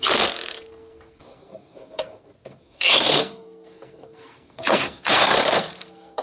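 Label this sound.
power drill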